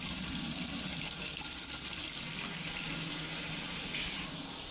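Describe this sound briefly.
Commercial flushometer flush valve on a restroom fixture flushing.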